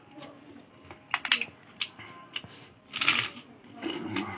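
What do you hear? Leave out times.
Close-up eating sounds: wet mouth clicks and smacks while chewing pork and rice.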